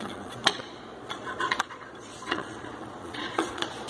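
Handling of a wooden embroidery hoop with cloth at a sewing machine: fabric rustling with a handful of short, sharp clicks and knocks at irregular intervals.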